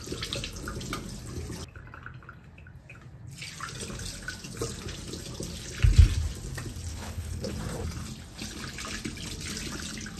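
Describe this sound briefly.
Kitchen tap running into a sink as food or utensils are rinsed.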